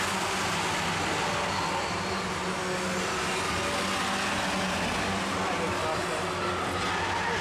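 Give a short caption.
A pack of Ministox stock cars racing around the oval, their small engines running together in a steady drone, with engine pitch sliding up and down late on as drivers lift off and accelerate.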